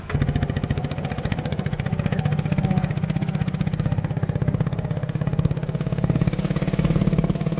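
A three-wheeler tempo's engine running with a rapid, even chugging beat.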